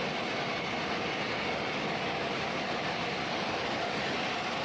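Steady, loud hiss and hum of trains at a station platform, without separate beats or chuffs. Faint steady tones sit in the noise.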